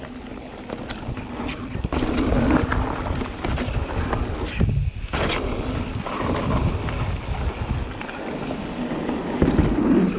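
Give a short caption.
Mountain bike riding down a dirt singletrack.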